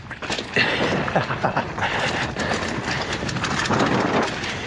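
Polygon Siskiu N9 mountain bike descending a dirt trail: tyres rolling over the ground under a steady haze of wind and trail noise, with frequent sharp rattles and knocks from the bike over bumps, loudest about a second in.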